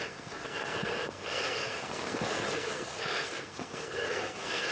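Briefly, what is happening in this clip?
A person breathing hard close to the microphone.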